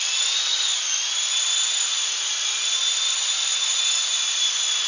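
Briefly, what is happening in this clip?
Small electric RC helicopter (Looky II) whining steadily at high pitch as its motor and rotor hold it in hover.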